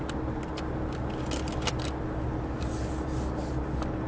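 Car driving slowly on a gravel road, heard from inside the cabin: steady tyre and road rumble with a low engine hum and scattered sharp clicks.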